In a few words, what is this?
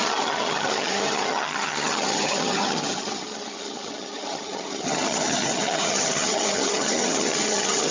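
foam shredder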